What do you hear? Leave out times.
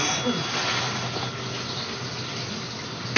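Commercial kitchen clatter: pots, pans and utensils clinking and knocking over a steady hum from the extraction hood.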